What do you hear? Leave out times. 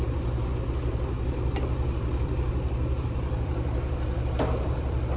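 Cordless vacuum pump running with a steady low hum as it pulls a vacuum on the new condenser's refrigerant lines.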